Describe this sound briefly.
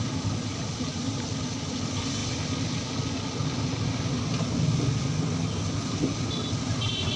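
Steady rushing noise of a sweet-maker's burner firing under a large iron kadai of simmering liquid.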